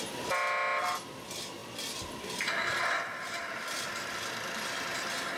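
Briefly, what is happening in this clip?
Radio-controlled model trucks and construction machines running, with steady mechanical motor noise.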